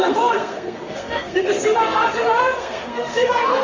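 Many voices chattering at once in a large hall, overlapping so that no single voice stands out.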